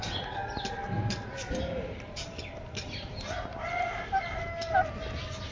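A rooster crowing twice, each crow a long pitched call of about two seconds, with scattered faint clicks.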